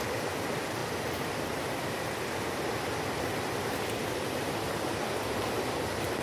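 Steady rushing of water from a stream or waterfall, an even hiss with no change in level.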